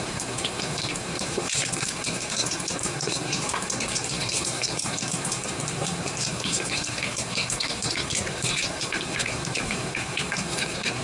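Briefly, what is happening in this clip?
Cats licking and grooming: runs of quick, wet clicks and smacks from their tongues.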